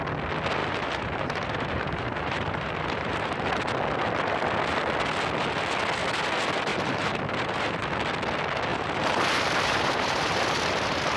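Wind buffeting the microphone on a small motorboat under way, over the steady noise of the boat running through the water. The wind noise grows louder about eight and a half seconds in.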